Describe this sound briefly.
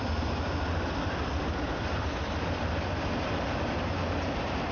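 Norfolk Southern GE Dash 9-44CW diesel-electric locomotive passing close.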